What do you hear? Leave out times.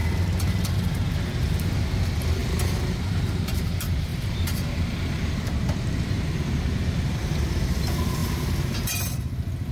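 Steady low drone of a motor engine running, with scattered clicks and scrapes of a metal spatula on a flat iron pan and one louder scrape late on.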